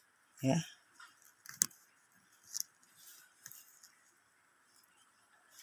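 A few faint, scattered clicks and light rustles of hands handling fabric and the phone, in an otherwise quiet small room.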